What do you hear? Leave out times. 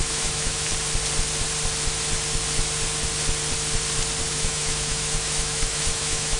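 Super 8 film projector running: a steady motor hum with a fast, even flutter from the film transport.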